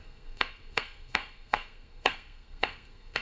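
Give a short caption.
A cook's knife dicing cucumber on a thin, flexible cutting board.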